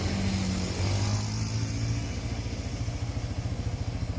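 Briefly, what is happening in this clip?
Honda ATV engines running steadily as a line of four-wheelers rides past.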